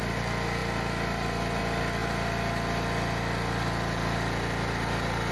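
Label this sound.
lawn mower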